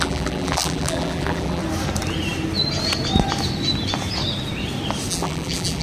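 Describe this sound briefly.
Small birds chirping on and off in short high calls.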